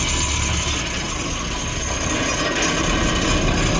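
Anchor rope paying out off the boat's anchor winch drum and through the deck fairlead as the anchor is dropped, a steady mechanical running noise.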